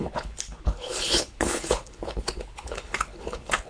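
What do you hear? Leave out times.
Close-miked eating of boiled octopus in spicy sauce.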